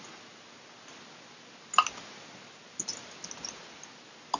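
Scattered clicks from a computer mouse and keyboard against near silence, single clicks about a second apart with a quick cluster of several about three seconds in.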